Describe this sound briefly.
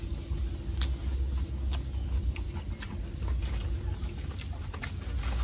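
Close-mic chewing of boiled tiger prawn wrapped in fresh herbs: scattered wet mouth clicks and smacks.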